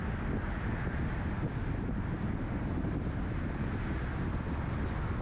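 Steady road noise from a moving car, a dense low rumble, with wind noise on the microphone.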